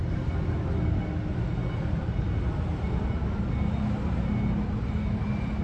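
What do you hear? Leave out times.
Steady low rumble of outdoor background noise.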